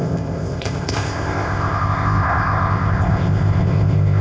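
Two sharp tennis-ball knocks about a second in, a quarter second apart, over a steady low rumble, with faint distant voices in the middle.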